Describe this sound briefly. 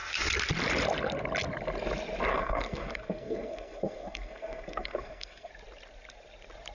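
Pool water splashing, sloshing and gurgling against a helmet-mounted camera as it plunges under the surface and comes back up. The sound turns muffled and bubbly while the camera is underwater, broken by several loud splashes.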